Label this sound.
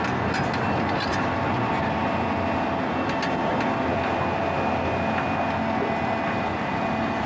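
excavator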